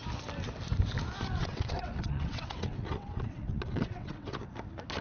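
Indistinct shouts and chatter of players and spectators, over a fluctuating low rumble of wind on the microphone, with scattered small clicks.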